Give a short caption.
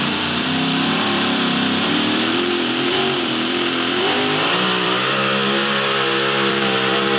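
Supercharged engine of a super modified two-wheel-drive pulling truck at full throttle, dragging the pulling sled, its pitch wavering and climbing as the rear tyres spin in the dirt.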